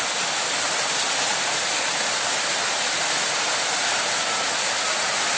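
Steady rushing of a small forest stream, an even hiss-like wash of water that does not change.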